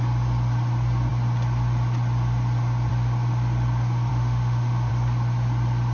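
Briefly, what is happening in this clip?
A steady low machine hum runs throughout at an even level, with a slow throb beneath it. Three brief sharp clicks stand out.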